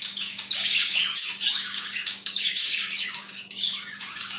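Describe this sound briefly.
Flock of budgerigars chattering, with a constant stream of chirps and warbles and many loud, sharp calls standing out from it.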